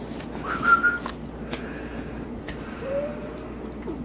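A person's short, steady whistle about a second in, a call to the dog to come. A few light clicks and a faint, short, lower tone follow near the end.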